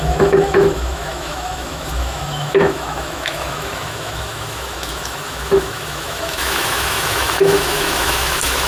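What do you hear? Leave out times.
Pieces of maida dough dropped one at a time into hot oil in a kadai, each going in with a short plop.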